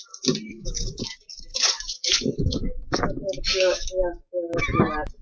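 Kitchen knife chopping garlic on a plastic cutting board, giving light, irregular clicks of the blade against the board. Indistinct talking runs over it and is the loudest sound.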